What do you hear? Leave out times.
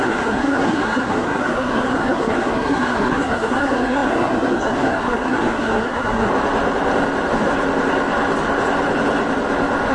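JR East 205 series electric train running at a steady speed, heard from inside the front car behind the cab: constant running noise with a steady hum.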